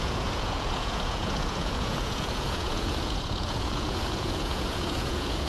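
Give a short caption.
Steady, loud wind rushing over a helmet-mounted action camera's microphone during a descent under an open parachute canopy.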